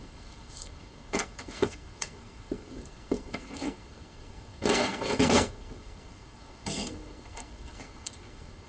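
Small metal locomotive parts and hand tools clicking and clattering on a sheet-metal work surface as a model train chassis is taken apart. The loudest clatter comes about halfway through, as a tool is set down on the metal.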